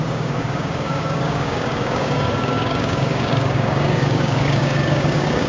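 Hot oil bubbling and sizzling in a large karahi of frying pakoras, over a steady low hum.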